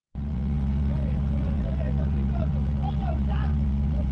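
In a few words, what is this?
fire pump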